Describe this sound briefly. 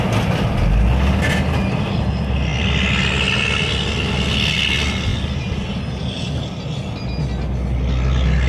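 Mack road-train truck's diesel engine approaching and passing close by.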